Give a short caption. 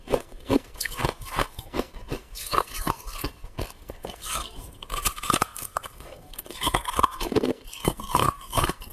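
A person biting and chewing hard ice: a dense, continuous run of sharp crunches and cracks close to the microphone.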